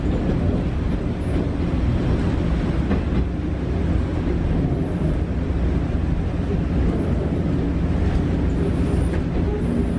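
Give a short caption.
Cabin interior of a JR Shikoku KiHa 40 diesel railcar running along the line: a steady diesel engine hum under the rumble of wheels on rails, holding an even pitch.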